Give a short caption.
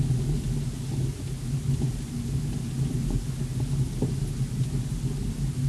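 Vehicle engine and drivetrain running steadily while driving through snow, heard from inside the cab as a low, even drone.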